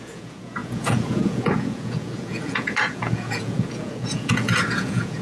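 Scattered small clicks and taps of metal and plastic as a dual-fan heatsink assembly is handled and seated into a Shuttle DS81 mini PC's case. The sharpest clicks come about half a second in and about two and a half seconds in.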